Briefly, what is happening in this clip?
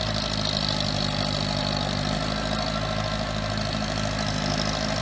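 Massey Ferguson 185 tractor's four-cylinder diesel engine running steadily as the tracked tractor works through flooded paddy mud.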